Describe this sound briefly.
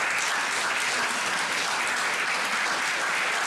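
Concert audience applauding steadily in a hall.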